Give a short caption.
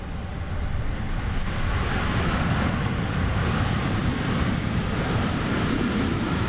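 Airbus A330-300 airliner landing.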